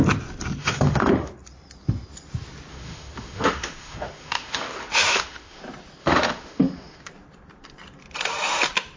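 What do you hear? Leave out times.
Scattered handling noises, rustling, taps and small clicks, as a fitting is tried in a freshly cut hole in fiberglass.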